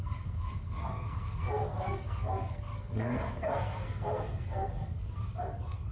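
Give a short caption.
Dogs barking and yipping faintly in short, scattered calls.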